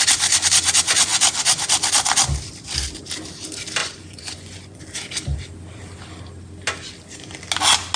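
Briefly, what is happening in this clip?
Fresh turmeric root grated on a handheld flat metal grater: a quick, even run of rasping strokes.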